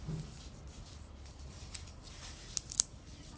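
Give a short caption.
Plastic foil wrapper of a Kinder Joy egg crinkling and crackling in the hands.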